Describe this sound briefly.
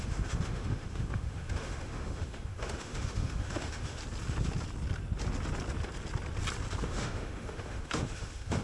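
Mountain bike riding down a rough trail: a steady rumble of tyres and wind buffeting the camera microphone, with frequent rattles and knocks from the bike as it goes over roots and rocks.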